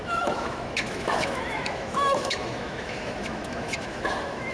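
Tennis ball struck back and forth by rackets in a rally on a hard court: a serve, then sharp pops at irregular intervals of roughly half a second to a second, with a few short high squeaks from players' shoes. Spectator chatter runs underneath.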